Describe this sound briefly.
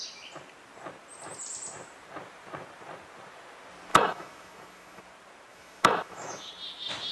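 Franklin's grouse courtship flutter flight: soft, evenly spaced wingbeat knocks.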